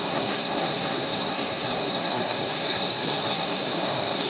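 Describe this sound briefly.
High-speed spindle of a CNC engraving machine, running steadily while a micro end mill cuts a metal mould block. It is a steady high whine of several held tones over an even rushing noise.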